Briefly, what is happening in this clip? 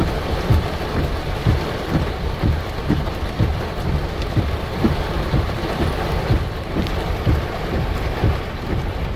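Heavy rain pelting a vehicle's windshield and body, a dense steady wash with a deep low rumble of thunder underneath.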